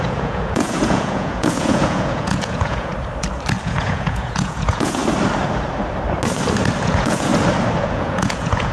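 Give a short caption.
Fireworks display.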